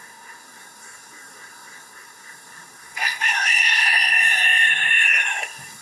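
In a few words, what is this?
rooster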